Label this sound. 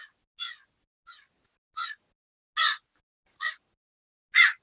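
crow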